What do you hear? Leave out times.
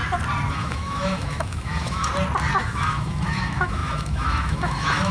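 A group of guinea pigs squealing over and over, many short high calls overlapping.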